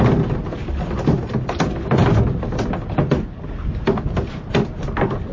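Irregular knocks, taps and clicks aboard a small fishing boat, two or three a second, over a steady rumble of wind and water.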